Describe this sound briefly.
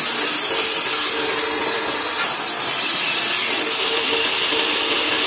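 Large bandsaw running and cutting planks.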